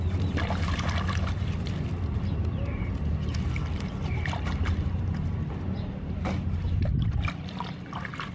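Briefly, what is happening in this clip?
Hands swishing leafy greens and long stems in a steel bowl of water, with splashing and small clicks.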